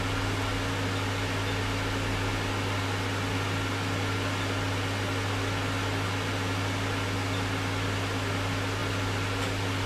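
A steady low hum over an even hiss, with no change in level.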